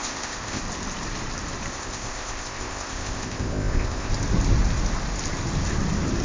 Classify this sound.
Soundscapes > Nature